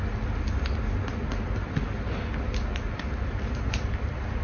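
Paper being folded and creased by hand: scattered short, crisp crackles and clicks as the sheet is pressed and smoothed, over a steady low hum.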